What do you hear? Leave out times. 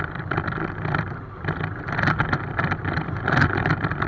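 Small 7¼ inch gauge miniature railway locomotive and train running along the track. A steady running noise with frequent irregular clicks and knocks.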